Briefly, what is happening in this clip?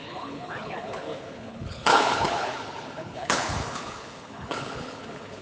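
Badminton rackets striking a shuttlecock during play in a hall.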